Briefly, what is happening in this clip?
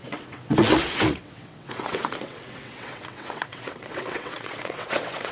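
Packaging being handled by hand.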